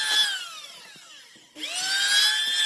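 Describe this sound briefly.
Handheld electric planer cutting along a wooden strip, a high motor whine over the shaving noise.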